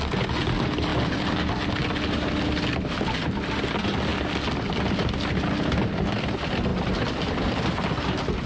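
Bulk waste truck running: a steady rushing noise with a faint engine hum underneath.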